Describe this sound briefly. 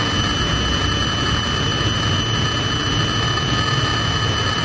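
Helicopter's turbine engine running on the ground, a steady high-pitched whine over a lower steady drone.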